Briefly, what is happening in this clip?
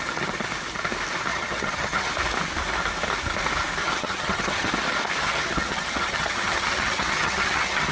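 Skis sliding and scraping over groomed snow, a steady hiss.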